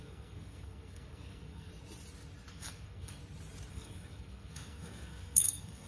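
Light clicks and scrapes of hand-work on an engine thermostat housing as its bypass port is plugged, with one sharp clack about five and a half seconds in and a smaller one just after, over a steady low hum.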